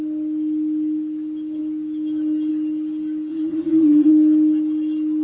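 Crystal singing bowl sung by a wand circling its rim: one steady, sustained tone with faint overtones, swelling a little louder about three and a half seconds in.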